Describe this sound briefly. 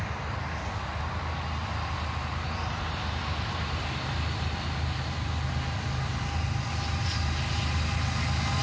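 Diesel freight locomotives of a KCS de Mexico train approaching, their engine rumble slowly growing louder as they draw near, over a steady low rumble that is already there before the train is close.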